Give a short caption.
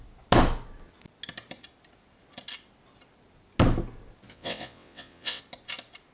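Metal tweezers clicking and tapping on plastic LEGO bricks as pieces are picked up and pressed onto the model. A run of irregular sharp clicks.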